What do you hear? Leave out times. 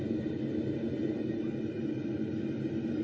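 Homemade two-burner propane forge running: a steady roar from its burners firing.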